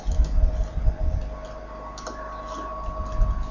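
Typing on a computer keyboard: a run of irregular keystrokes, with a faint steady hum underneath.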